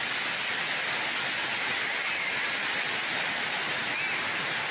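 Heavy tropical downpour: a steady, even hiss of hard rain falling on a muddy, puddled yard.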